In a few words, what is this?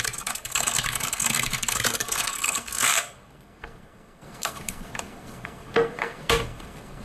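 mechanical keyboard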